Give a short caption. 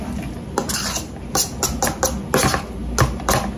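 Chopped artichoke hearts tipped from a plate into a plastic mixing bowl, with the plate knocked and scraped against the bowl to clear it.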